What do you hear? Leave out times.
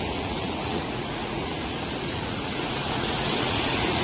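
Sea surf breaking and washing on the shore with wind across the microphone, a steady rushing that swells and eases a few times.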